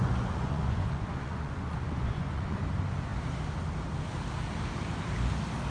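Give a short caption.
Steady road-traffic noise, an even low hum of cars with no distinct events standing out.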